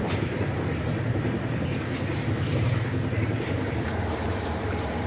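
Water running and splashing off a plastic basket of fresh rice noodles as it is lifted from a steel vat of water and rinsed. Under it runs a steady low mechanical hum.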